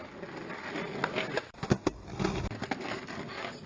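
Skateboard wheels rolling on rough concrete, with several sharp clacks of the board hitting the ground from about the middle onward.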